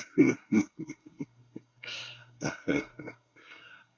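A man laughing in a string of short bursts and breathy gasps.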